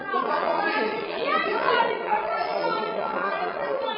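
Crowd chatter: many voices talking over one another in a reverberant room, none clearly picked out.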